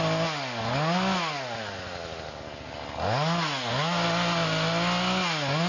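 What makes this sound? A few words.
chainsaw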